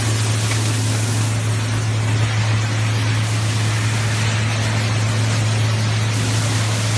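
PE film washing line running: water churning and splashing in the washing tank as paddles push shredded plastic film through, over a steady low electric-motor hum.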